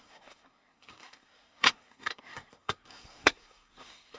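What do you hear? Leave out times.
Camping gear being unpacked and set down by hand inside a tent: an irregular string of clicks, knocks and rustles, with a few sharper knocks as items are put down on a small wooden table.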